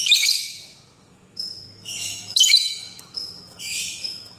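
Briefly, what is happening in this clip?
Lovebird calling.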